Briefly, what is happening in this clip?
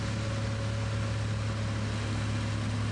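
Motorboat engine running steadily at speed, a loud low hum with a steady rush of water and air noise over it.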